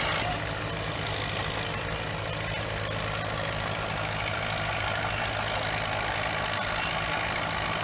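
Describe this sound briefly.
Vintage tractor engines running with a steady low throb.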